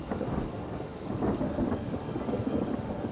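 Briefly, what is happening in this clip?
Thunderstorm: rolling thunder rumbles over steady rain.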